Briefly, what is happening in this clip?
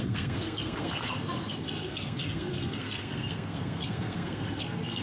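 Caged market birds calling: many small birds chirping rapidly and continuously, with chickens clucking now and then, over a steady low background rumble.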